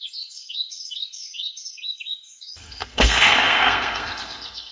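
Birds chirping in quick repeated calls, then about three seconds in a single loud shot that echoes away over a second or so.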